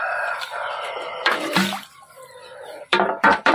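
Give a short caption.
Dishes being washed by hand in water: splashing and drips, with a steel bowl and plate clinking and knocking against each other.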